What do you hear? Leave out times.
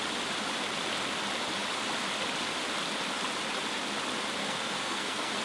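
Shallow mountain stream running over stones in small cascades: a steady, even rush of splashing water with no breaks.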